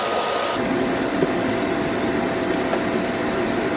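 Steady background hum and hiss with a faint, thin whine, whose pitch drops abruptly about a second in. No distinct handling sounds stand out.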